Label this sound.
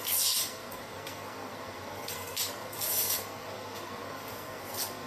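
kitchen knife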